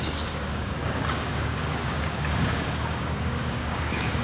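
Semi truck's diesel engine idling steadily, with a few short clicks and hisses over it.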